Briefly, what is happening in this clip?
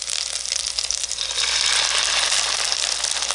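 Chicken tenders, onion and red pepper frying in coconut oil in a hot pan, with a steady crackling sizzle.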